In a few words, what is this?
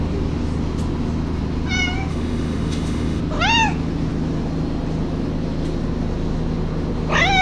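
cat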